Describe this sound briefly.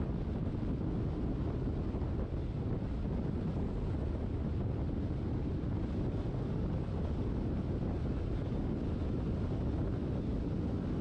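Steady road and wind noise from a car driving in the rain, an even rumbling hiss with no distinct events.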